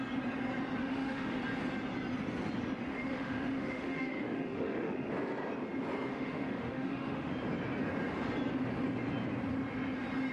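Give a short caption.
BNSF freight train cars rolling past at a steady pace: a continuous low hum of rolling wheels with high, thin wheel-squeal tones that drift slowly downward.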